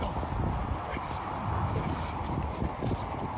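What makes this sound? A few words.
footsteps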